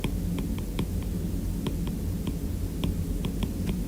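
Stylus clicking and tapping on a tablet while a word is hand-written: a string of quiet, irregular clicks over a low steady hum.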